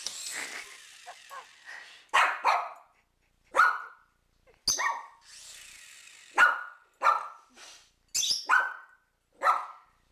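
A dog barking about a dozen times in short, sharp barks at a small toy RC helicopter. The helicopter's electric motor and rotor whir in two brief high-pitched spells, one near the start and one around the middle.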